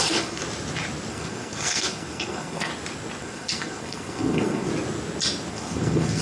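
Biting into and chewing corn on the cob close to the microphone: scattered sharp wet clicks and smacks, several seconds apart.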